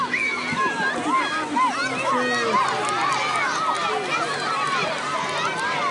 Tahtimarssi P, Oulu, Finland - Lapset, school soccer game party
soccer game in Hiukkavaara school, teachers against children, children screaming: Lapset, clap = children, clap, recording in collaboration with Hiukavaaran koulu